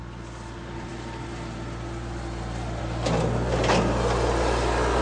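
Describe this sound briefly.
New Holland compact tractor's diesel engine running, growing louder as the tractor drives up close.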